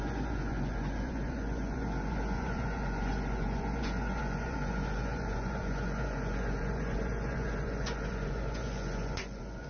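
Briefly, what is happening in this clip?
Burger patties sizzling on a charcoal grill over a steady mechanical hum.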